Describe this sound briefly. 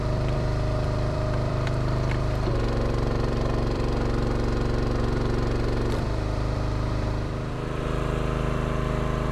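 Harbor Freight Predator 212cc single-cylinder four-stroke engine running a homemade hydraulic log splitter.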